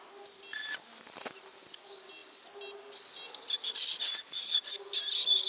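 Ultrasonic dental scaler cleaning a dog's teeth: a high-pitched whine that comes and goes as the tip works along the teeth, with the hiss of its water spray.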